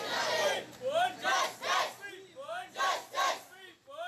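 A crowd of schoolchildren chanting protest slogans in unison: loud, rhythmic shouts, about two a second, in repeated groups.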